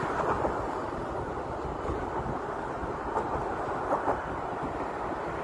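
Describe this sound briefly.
Steady rumble of city traffic, with a few faint knocks scattered through it.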